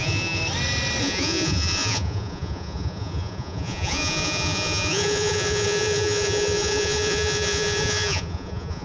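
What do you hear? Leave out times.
Cordless drill boring small 7/64-inch pilot holes into a truck's front bumper, in two runs.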